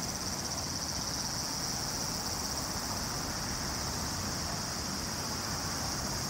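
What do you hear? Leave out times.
Steady high-pitched drone of a summer insect chorus, over a low outdoor rumble.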